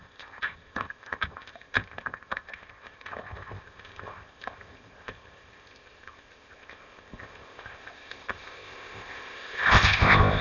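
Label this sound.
whitewater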